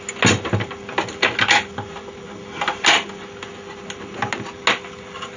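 Scattered knocks, clunks and clicks of a Victor 16 mm sound film projector being handled and shifted in its case. About seven of them, the loudest about two and a half seconds in.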